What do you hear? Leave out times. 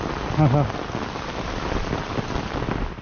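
Heavy rain pouring down in a sudden downpour.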